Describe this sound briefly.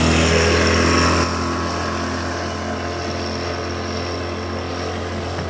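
Outboard motor of a small open boat running steadily as the boat pulls away across the lake.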